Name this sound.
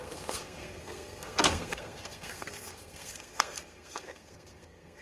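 handling noise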